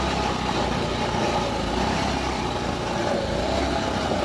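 Petrol-engined cylinder (reel) lawnmower running steadily while mowing grass, its engine hum wavering slightly in pitch.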